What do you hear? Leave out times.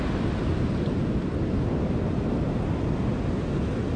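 Ocean surf breaking and washing up the beach, foamy water swirling around the feet, with wind buffeting the microphone.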